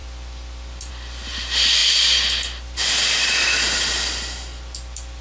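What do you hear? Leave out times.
Computer mouse clicking now and then while wiring a circuit.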